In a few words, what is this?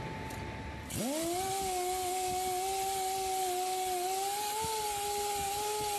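wire wheel grinder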